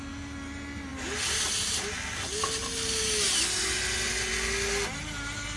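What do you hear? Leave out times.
Wltoys 16800 RC excavator's small electric motors whining as it works its boom, arm and bucket and swings its upper body.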